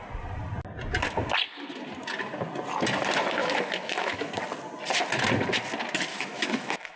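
A glass storm door being unlatched and swung open, with clicks and knocks from its latch and frame, then footsteps on the step as the door falls shut.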